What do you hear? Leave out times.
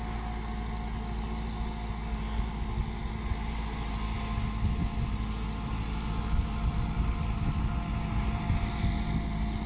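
Massey Ferguson 375 tractor's four-cylinder diesel engine running steadily under load as it pulls a laser land leveler across a dry field, growing louder as the tractor draws closer.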